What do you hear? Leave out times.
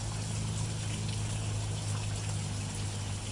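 Steady light rain falling on grass and road, an even fine hiss of drops.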